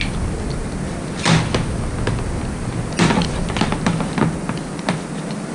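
Coiled insulated electrical wire being unwound and pulled off a screwdriver shaft: scattered light clicks and rattles, with two sharper knocks about one and a half seconds in and again about three seconds in as wire and tool hit the metal bench.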